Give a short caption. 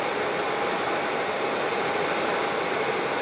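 ATR turboprop airliner's engines running as it taxis.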